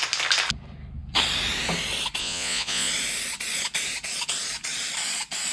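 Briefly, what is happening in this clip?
Aerosol can of zinc-rich cold galvanising paint.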